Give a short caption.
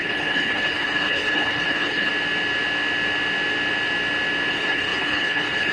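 Steady, unchanging hum with a constant high-pitched whine over a low hiss.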